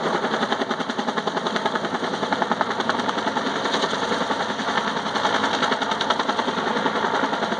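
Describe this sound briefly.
Helicopter hovering and manoeuvring with a telephone pole slung on a long line, its main rotor beating in a fast, even chop.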